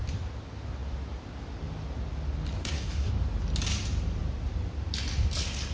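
Fishing rods being handled: a few short clicks and scrapes over a low steady hum.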